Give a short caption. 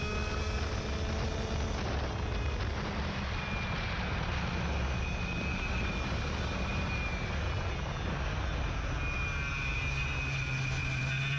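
Racing kart engine running hard, heard on board. Its pitch climbs slowly and steadily through a long stretch of acceleration, drops back.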